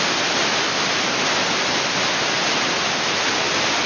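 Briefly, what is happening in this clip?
A river's whitewater pouring over a low step of rocks: a steady, even rush.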